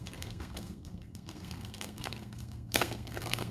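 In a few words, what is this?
plastic bag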